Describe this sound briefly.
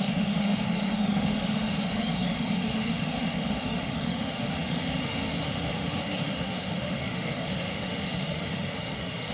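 Airbus H145 helicopter starting up.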